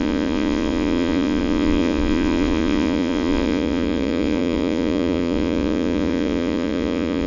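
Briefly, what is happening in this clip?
Dirt bike engine running steadily at low speed while the bike is ridden over a rocky trail.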